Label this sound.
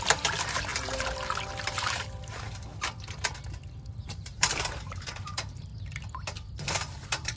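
water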